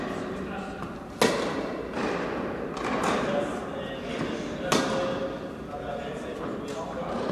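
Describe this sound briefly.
Tennis ball struck by rackets and bouncing on an indoor court.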